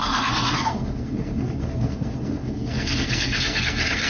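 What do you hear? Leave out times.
Teeth being brushed with a toothbrush: a rapid, continuous scrubbing.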